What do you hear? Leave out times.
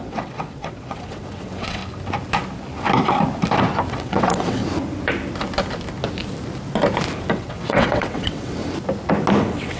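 Plastic push-pin fasteners being pried out of a plastic under-engine splash shield with a pick and a trim tool: irregular plastic clicks, snaps and scraping, with some rustling as the shield is handled.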